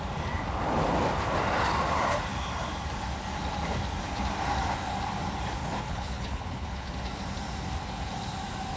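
Passenger train running at speed, heard from inside the carriage: a steady low rumble of wheels on the track. It swells louder for about a second and a half, starting about half a second in.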